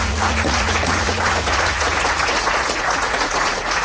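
Applause with many hands clapping, over a low held note that fades away underneath.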